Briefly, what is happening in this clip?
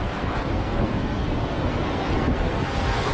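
Loud, steady rush of high-water river rapids heard close up from a raft, with wind buffeting the microphone.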